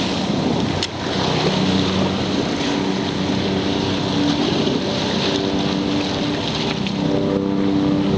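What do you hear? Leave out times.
Wind on the microphone and choppy water around a kayak.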